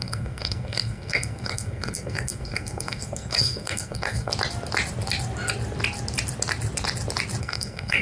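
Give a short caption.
A cat eating wet cat food from a small tin.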